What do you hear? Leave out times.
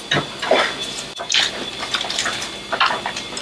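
Plastic vacuum-seal bag crinkling and rustling in short irregular bursts, with a few soft knocks, as cooked ribs are pulled out of it into a bowl.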